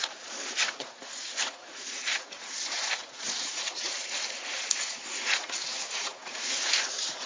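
Giant mesh stress ball, a thick rubber balloon filled with water beads, squeezed and kneaded by hand: irregular squishing, crinkling and crackling of the rubber against the mesh and fingers.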